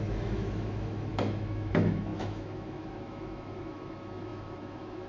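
Welded steel nut panels knocking against each other and the plywood base as they are set upright and pressed together by hand, three sharp knocks about one and a half seconds in, over a steady low hum.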